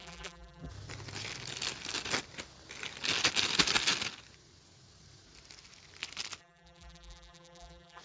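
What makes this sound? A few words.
plastic bag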